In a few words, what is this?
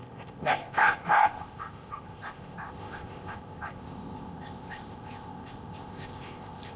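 dog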